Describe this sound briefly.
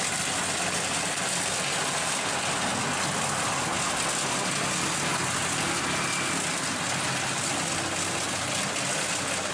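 Kubota DC-70 Plus combine harvester's diesel engine running steadily as the machine cuts and threshes rice.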